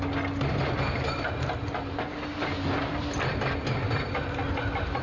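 Demolition excavator working with a steady engine and hydraulic hum, with frequent sharp clanks and knocks of metal and concrete being broken.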